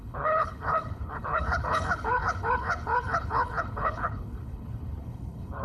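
Canada geese honking: a rapid run of short calls for about four seconds, then a brief burst of honks near the end.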